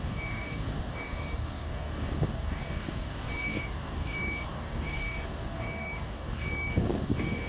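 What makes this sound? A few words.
backup alarm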